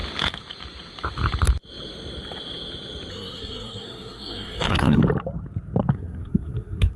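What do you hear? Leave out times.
A steady high-pitched hum over faint hiss.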